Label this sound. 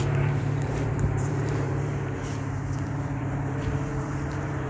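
motorhome engine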